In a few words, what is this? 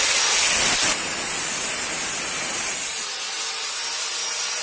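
angle grinder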